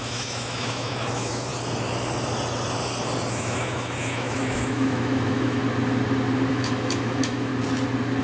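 Oxy-fuel torch flame hissing steadily as it preheats a steel plate, stopping about five seconds in. A couple of seconds later, the irregular crackle of a stick-welding arc starts as a hardfacing rod is struck on the plate. A steady low hum runs underneath.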